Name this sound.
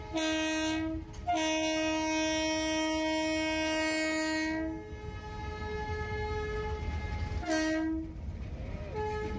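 train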